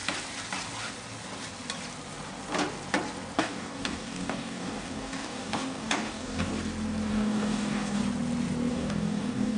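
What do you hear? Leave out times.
Diced tomatoes sizzling in butter in a non-stick frying pan, with a steady frying hiss. A slotted spatula scrapes and taps against the pan as the tomatoes are stirred.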